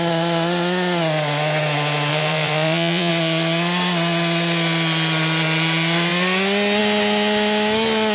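Stihl two-stroke chainsaw at full throttle cutting through a large log, its engine note sagging as the chain bites about a second in and climbing higher later on.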